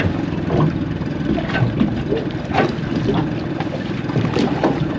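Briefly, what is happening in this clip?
Small boat's outboard motor running steadily, with irregular knocks and rattles as a set net feeds out over the back of the boat.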